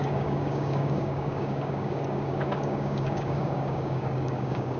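Ferrari FF's V12 engine heard from inside the cabin, running steadily with a constant low hum and road noise, neither revving up nor down.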